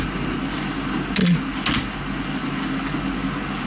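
Typing on a computer keyboard: a few separate keystrokes, one louder tap about one and a half seconds in, over a steady low hum.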